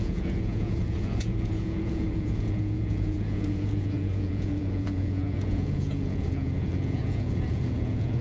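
Boeing 737-800 on its landing rollout, heard from inside the cabin: a loud, steady low rumble from the runway and engines, with a faint tone slowly falling in pitch and a few light rattles.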